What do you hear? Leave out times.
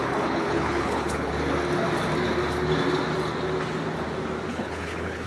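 Steady mechanical rumble with a constant low hum.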